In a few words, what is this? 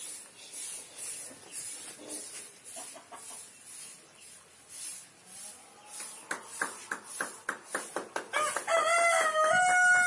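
rooster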